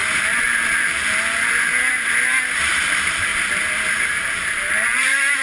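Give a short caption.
Ski-Doo 600 RS snowmobile's two-stroke twin engine running under way, heard from the seat.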